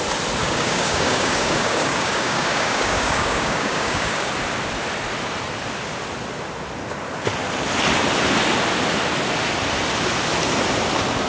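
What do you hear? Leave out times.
Surf breaking and washing up a sandy beach, a steady rushing noise that swells and fades in long surges.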